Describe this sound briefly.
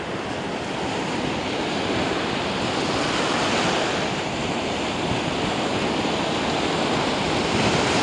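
Ocean surf breaking and washing in over shallow sand around the angler's legs, swelling and easing as each wave comes in, with wind buffeting the microphone.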